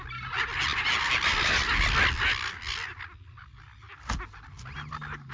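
Many birds calling at once in a dense, overlapping chorus with honking calls, loudest about a half to two and a half seconds in and thinning out after. A low steady hum runs underneath.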